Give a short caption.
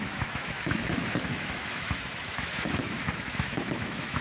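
Fireworks display: aerial shells bursting in rapid, repeated bangs over the hiss and crackle of fountain fireworks.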